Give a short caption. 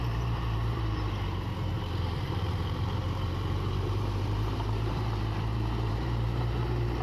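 Diesel engine of a small Komatsu crawler bulldozer running steadily under load while it pushes soil.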